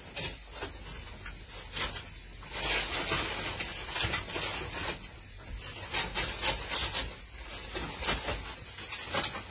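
Bread-making handling sounds: irregular rustling and scraping of hands working flour and dough in a plastic basin, with sharp clicks that come thicker in the second half, over a faint steady hiss.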